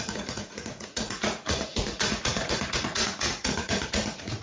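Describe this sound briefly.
Wire balloon whisk beating pancake batter in a glass mixing bowl.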